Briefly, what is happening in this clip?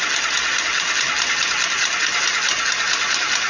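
Handheld electric mini sewing machine running and stitching through fabric.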